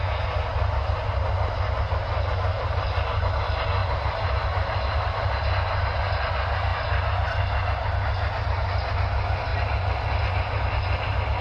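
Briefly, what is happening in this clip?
HO scale model trains running on the layout's track: a steady low rumble with an even rolling whir of small wheels and motors above it, unchanging throughout.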